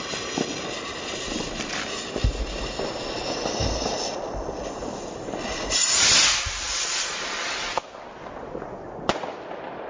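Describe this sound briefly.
Scattered firecracker and firework bangs all around.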